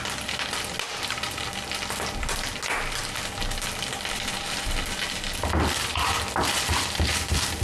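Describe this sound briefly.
Kelp strips sizzling in hot oil in a nonstick frying pan, a steady hiss.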